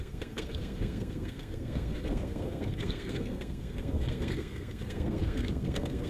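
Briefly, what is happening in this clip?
Wheeled dog-racing rig running fast over a rough dirt track behind a husky team.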